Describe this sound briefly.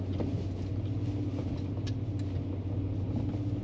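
Vehicle engine running at a steady pace over a rough trail, a low even hum broken by scattered knocks and rattles.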